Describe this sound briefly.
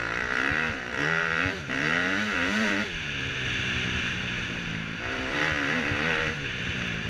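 KTM 250 dirt bike's engine revving up and falling back over and over as the throttle is opened and closed.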